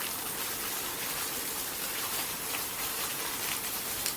rain running down house wall like a waterfall.
recorded june 22nd, 2008, around 10 p. m.
project: "hasenbrot - a private sound diary"